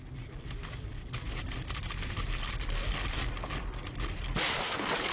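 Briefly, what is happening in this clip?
Car driving with steady road and engine rumble and scattered knocks.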